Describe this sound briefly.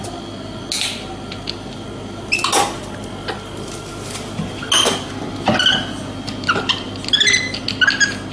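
An animal's short, high-pitched yelps and squeaks, repeated at irregular intervals, over a steady low hum.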